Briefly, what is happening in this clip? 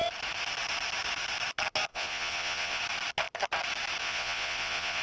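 Steady radio static hiss, cut by several brief dropouts and crossed by a few faint snatches of tone and voice, listened to for spirit voices.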